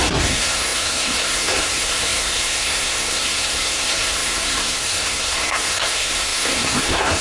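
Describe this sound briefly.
Sliced pork and green onions sizzling steadily in a frying pan, with occasional knocks of a spatula against the pan.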